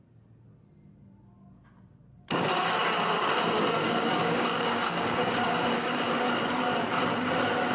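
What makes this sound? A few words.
blender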